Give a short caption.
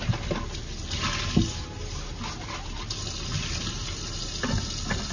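Kitchen tap running steadily into a sink while pans are washed by hand, with frequent short clinks and knocks of cookware against the sink and each other.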